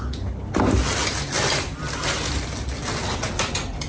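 A folded metal light stand being taken out and handled: one sharp knock about a second in, then light clicks and rattles of the stand's legs and tubes.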